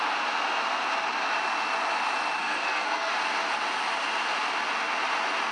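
Embraer E170's twin turbofan jet engines running at taxi power: a steady rushing hiss with a thin high whine that fades about halfway through.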